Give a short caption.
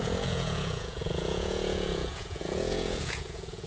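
Off-road motorcycle engines revving up and down over and over.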